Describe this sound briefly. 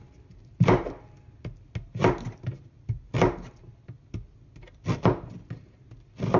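Kitchen knife cutting Korean radish on a plastic cutting board.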